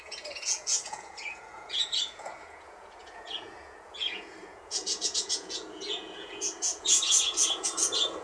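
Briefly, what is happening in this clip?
A small flock of pet budgerigars chirping and chattering, with many quick, overlapping high chirps and soft warbling between them.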